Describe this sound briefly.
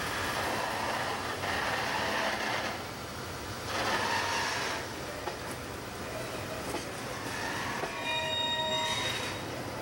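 A JR Freight EH200 electric locomotive pulling a train of oil tank wagons out of a station. It makes a continuous rolling rumble.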